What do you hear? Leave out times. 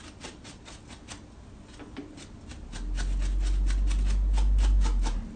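Small clicks, ticks and scratches of hands cleaning a metal lathe chuck. A deep low rumble.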